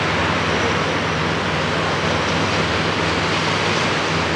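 Steady rush of Black Sea surf breaking on a sandy beach, even and unbroken, with a faint low hum beneath.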